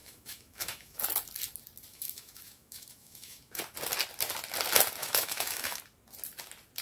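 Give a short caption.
Small plastic bags of diamond-painting drills rustling and crinkling as they are packed back into a plastic pouch, in short irregular bursts.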